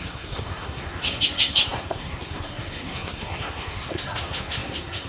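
Baya weavers chattering: rapid runs of short, high chirps, loudest about one and a half seconds in, over a steady thin high tone.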